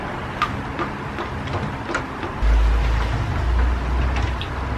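Engine oil being poured from a plastic jug through a plastic funnel into the engine's filler, with light plastic clicks and knocks from the jug and funnel. About halfway through, a low wind rumble on the microphone comes in and is the loudest sound.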